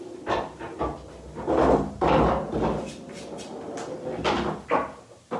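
A series of irregular knocks and thuds, about seven, the loudest around one and a half seconds in, dying away near the end.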